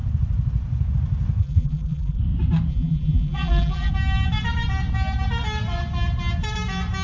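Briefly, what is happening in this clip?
A truck's horn sounding a long run of changing notes like a tune.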